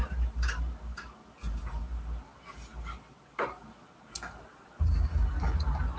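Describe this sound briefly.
Scattered, irregular clicks and taps from a computer mouse and keyboard close to a desk microphone, with low rumbling handling noise in two stretches.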